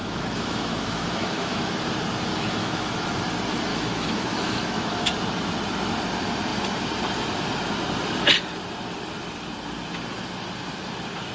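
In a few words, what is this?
backhoe engine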